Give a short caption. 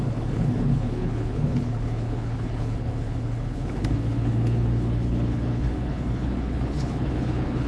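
Steady low drone of a car's engine and tyres heard from inside the cabin while driving on a snowy road.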